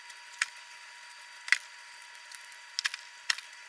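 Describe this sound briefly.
Wet paper pulp being pressed and dabbed by fingers and a thin tool on a mould screen: scattered small squishy clicks, about eight in all, spaced irregularly.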